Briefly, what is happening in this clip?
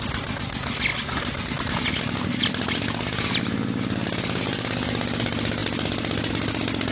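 Miniature model công nông (two-wheel tractor) running under load with a steady chugging drone, its pitch wavering as it strains to haul a heavy log-laden trailer through mud.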